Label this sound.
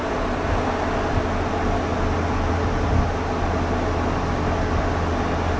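machine hum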